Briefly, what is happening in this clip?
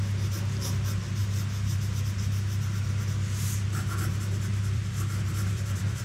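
Wooden pencil scratching and shading on a sheet of paper in quick, light strokes.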